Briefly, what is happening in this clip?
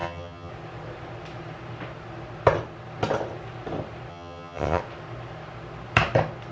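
Hard objects being handled and set down on a hard surface.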